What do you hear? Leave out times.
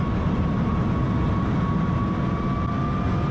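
John Deere 6155R tractor running steadily under load while pushing a front snow plow through snow, a heavy low rumble with a high whine on top. The whine holds steady.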